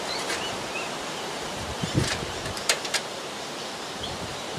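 Outdoor ambience: steady wind noise on the microphone with small bird chirps, and a few light clicks about two to three seconds in as the sissy bar is fitted to the BMX frame.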